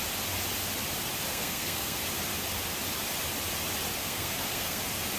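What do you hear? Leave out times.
Mountain-river waterfall crashing into a foaming plunge pool in a narrow rock gorge: a loud, steady rush of falling water that does not change.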